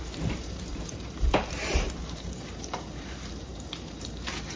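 A few light knocks and scrapes on a wooden cutting board as toasted grilled cheese sandwiches are handled and cut with a serrated knife, over a faint sizzle from a sandwich frying in the pan.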